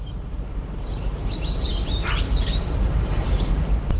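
Outdoor ambience that fades in: a steady low rumble with small birds chirping over it, in a run of short high chirps through the middle, one of them sweeping down in pitch.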